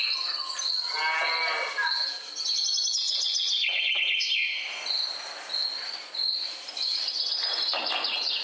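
Two drawn-out mooing calls, about one and a half seconds in and again near the end, over continuous high-pitched chirping of birds and insects, as in a farmyard soundscape.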